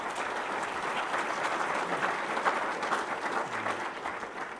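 Audience applauding: many hands clapping in a dense, steady wash that dies away near the end.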